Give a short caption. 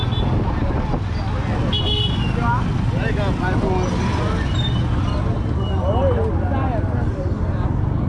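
Street traffic: a steady low rumble of motorbikes and cars.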